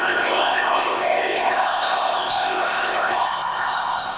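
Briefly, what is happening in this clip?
Basketball game sounds echoing in an arena hall: a ball bouncing on the court and players' and spectators' voices.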